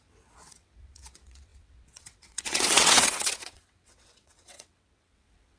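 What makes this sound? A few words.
plastic bag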